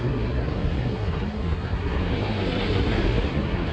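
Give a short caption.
Wind buffeting a bike-mounted camera's microphone, with the KTM 690 Enduro R's single-cylinder engine running underneath as the motorcycle rides a dirt road.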